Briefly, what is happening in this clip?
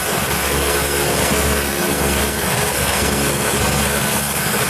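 Single-engine turboprop skydiving plane running on the ground: a steady turbine whine over the drone of the propeller.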